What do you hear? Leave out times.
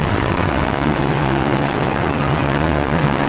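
Steady city street traffic: car engines running with tyre and road noise, a low engine hum holding through.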